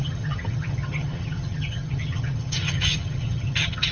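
Short hisses from an aerosol can of silicone gun-oil spray squirted through its straw nozzle: about three quick bursts in the last second and a half. A steady low hum runs underneath.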